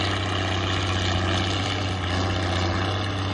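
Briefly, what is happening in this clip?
Case IH 1056 XL tractor's straight-piped six-cylinder diesel engine running steadily under load while ploughing.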